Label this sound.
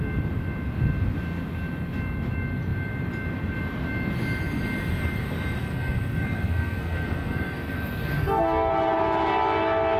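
freight train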